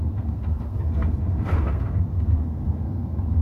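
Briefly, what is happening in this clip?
Tesla Model Y electric car driving: a steady low road and tyre rumble with no engine note.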